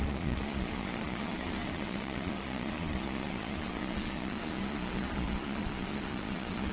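Juki industrial sewing machine running, its motor humming steadily while a seam is stitched along the pant's waistband.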